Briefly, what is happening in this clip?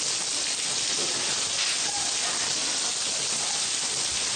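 Steady rain falling on paving, an even hiss that holds level throughout.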